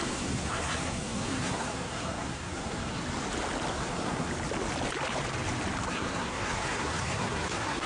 Soundscape by the sea in an area with a kind of ravine. The wind blows a little and hear the sea moved.
Paisatge sonor a la vora del mar en una zona amb una espècie de canyigueral. El vent bufa una mica i el mar d'escolta alterat.
Paisaje sonoro al lado del mar en una zona con una especie de cañada. El viento sopla un poco y el mar se escucha movido.
Sigtuna, Sweden, 12 August, 14:00